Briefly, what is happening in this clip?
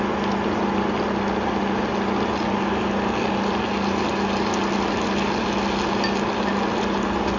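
A steady hum under a soft, even bubbling of a simmering sukiyaki pan, with a few light clicks of wooden chopsticks against a ceramic bowl.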